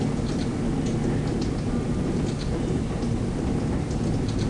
Mountain blvd. Oakland - rain and alarm clock
listening to a rain and alarm clock
*** from Js office